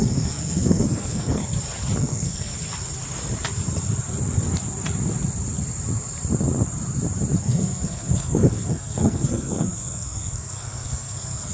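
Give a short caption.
A steady high-pitched insect chorus from the field, over a low rumble that swells and fades in uneven gusts.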